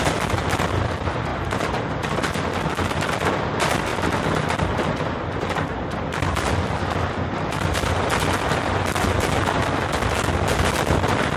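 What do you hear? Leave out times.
Aerial fireworks display.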